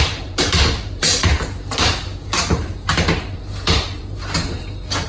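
Hand potato masher mashing cooked potatoes in a stainless steel pot: a steady run of knocks, about two a second, as the masher hits the bottom of the pot.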